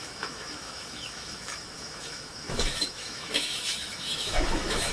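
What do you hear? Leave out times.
Metal spoons clinking and scraping against steel plates while eating noodles.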